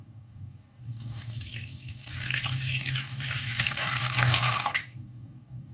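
Milk poured from a drinking glass into an empty glass bowl. It splashes for about four seconds, grows louder toward the end of the pour, then stops abruptly.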